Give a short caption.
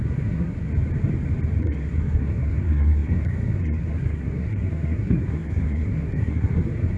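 Snow removal vehicle's engine running steadily, a low drone heard from inside the cab.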